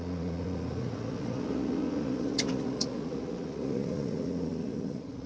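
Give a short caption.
Car engine running at low speed, heard from inside the cabin while creeping forward in stop-and-go traffic. Its pitch rises and falls gently a few times as the car pulls off and slows.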